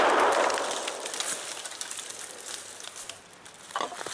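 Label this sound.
flintlock musket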